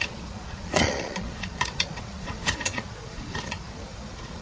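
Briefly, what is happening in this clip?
Water pump pliers tightening a nut on a ceramic toilet cistern's brass fixing bolt: irregular light metallic clicks and ticks.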